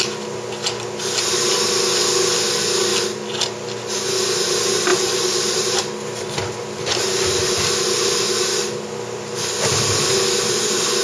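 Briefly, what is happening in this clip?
Wooden carriage of a homemade printer frame pushed back and forth by hand on metal drawer slides.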